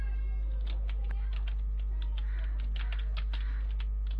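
Computer keyboard keys being typed, an irregular run of quick clicks, over a steady low electrical hum.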